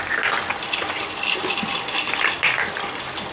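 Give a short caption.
Several cats eating dry kibble from small ceramic bowls: a steady, irregular patter of crunching and of kibble and teeth clicking against the bowls.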